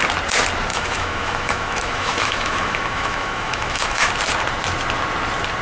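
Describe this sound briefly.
Clear plastic packaging crinkling as a small craft blade slits it open, with a few sharp crackles of the plastic.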